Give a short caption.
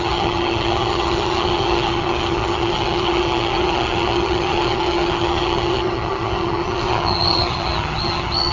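Walnut-shell media blasting of the intake valves on a Volkswagen 2.0T engine: compressed air driving the media through the intake port gives a steady hiss, over the constant whine of a shop vacuum pulling the spent media and carbon out.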